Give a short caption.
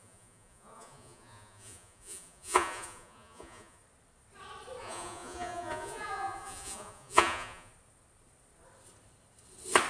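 Kitchen knife slicing through bamboo shoots and striking the cutting board.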